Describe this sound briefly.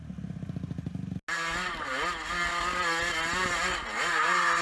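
A two-stroke dirt bike's engine catches within the first couple of kicks after a rebuild and runs loudly and steadily, its pitch falling away as it leaves. Later, other dirt bike engines rev up and down.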